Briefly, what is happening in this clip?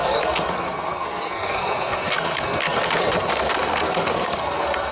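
Electric motor and gear drivetrain of an Axial SCX10 radio-controlled crawler whining, the pitch rising and falling with throttle, heard close up from a camera mounted on the truck. Under it is the noise of the tyres churning crusty snow.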